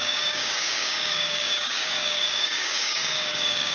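Handheld belt sander running faintly with a steady motor whine while sanding plywood edge banding flush, then switched off right at the end, its pitch falling as it spins down.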